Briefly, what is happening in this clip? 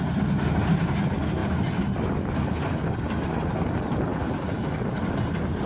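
Tractor engine running steadily under load while its mounted implement works through stony ground, with a constant rumble and grinding and occasional sharp knocks from stones.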